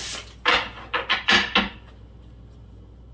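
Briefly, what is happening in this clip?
A deck of tarot cards being shuffled by hand, in bursts of quick fluttering card clicks with sharp knocks as the deck is tapped and squared on the wooden table.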